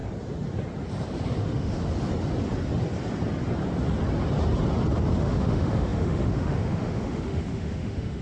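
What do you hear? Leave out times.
Ocean surf on a beach.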